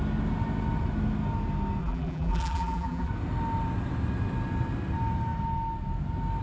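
Heavy tow truck's diesel engine running as it pulls the lifted school bus away, a steady low rumble with a steady high whine over it. A brief hiss of air comes about two and a half seconds in.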